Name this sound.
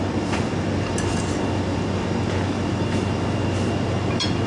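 restaurant ambience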